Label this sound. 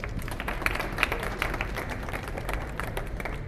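applause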